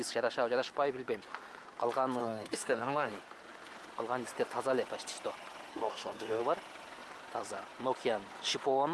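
A man talking in short phrases with brief pauses between them.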